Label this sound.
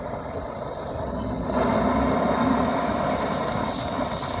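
gas torch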